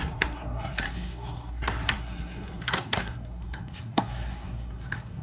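Irregular light clicks and taps from hands working jumper wires into the terminals of contactors on a wiring board, over a steady low hum.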